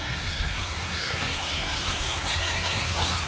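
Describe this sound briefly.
Electric RC rally car running fast on gravel.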